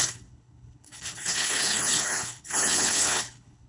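Aerosol can of Sally Hansen Airbrush Legs spray tan spraying onto an arm in three hissing bursts: a brief one, a long one of about a second and a half, then a shorter one.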